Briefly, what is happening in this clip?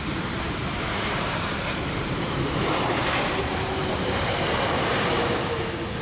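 Airbus A330-900neo's Rolls-Royce Trent 7000 jet engines roaring during its landing, a loud steady rush with a faint whine underneath.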